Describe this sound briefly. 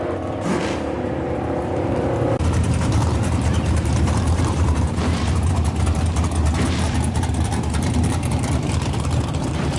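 Drag-car V8 engines.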